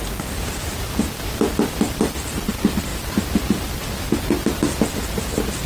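Dry-erase marker writing on a small whiteboard: faint taps and short strokes, in a cluster about one and a half seconds in and another about four and a half seconds in.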